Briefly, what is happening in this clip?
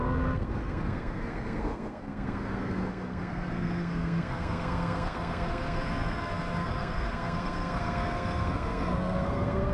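A 2018 Triumph Street Triple RS's 765 cc inline-three engine through an Arrow slip-on exhaust. First it is ridden, with an upshift or two and a long pull under way.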